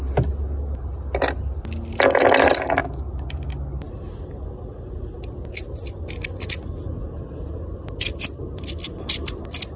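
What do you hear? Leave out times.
Metal clicks and rattles of a C96 Mauser Bolo pistol being handled and loaded, with runs of quick clicks as cartridges are pushed from a stripper clip down into its fixed magazine.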